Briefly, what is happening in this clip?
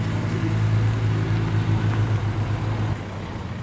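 Car engines running as a line of cars drives slowly past one after another.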